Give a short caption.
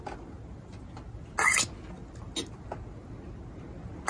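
Metal tongs clinking and knocking against an aluminium pot and an enamel bowl while spaghetti is lifted out and served: about a dozen scattered sharp clinks.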